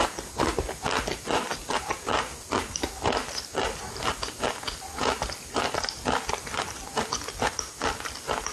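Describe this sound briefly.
Close-up chewing and crunching of wet chalk coated in gray clay paste: a steady, irregular run of crisp crunches.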